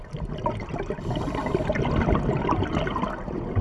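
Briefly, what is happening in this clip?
A scuba diver's regulator breathing underwater.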